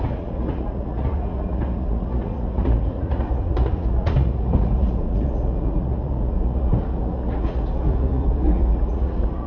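Passenger ferry's engines and machinery running, a steady low drone heard through the inside of the hull, with a few scattered clicks and knocks.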